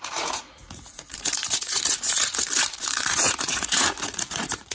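Foil trading-card pack wrapper crinkling and tearing as it is ripped open by hand. A softer rustle at first, then loud, dense crackling from about one and a half seconds in.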